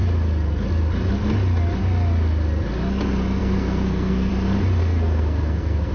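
Can-Am Outlander ATV engine running while the quad is ridden, its revs stepping up and down.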